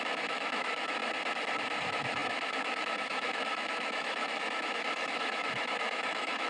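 P-SB7 spirit box scanning radio frequencies in forward sweep at 100 ms per step: a steady wash of radio static.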